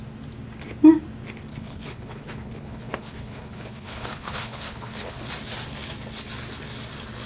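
Chewing of a big mouthful of lettuce-wrapped burger, with soft wet mouth clicks, and a short hummed 'mm' about half a second in. Faint rustling of a paper napkin runs through the second half.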